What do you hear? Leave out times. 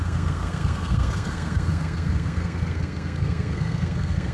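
Land Rover Defender's turbocharged 2.9 engine idling steadily at a distance.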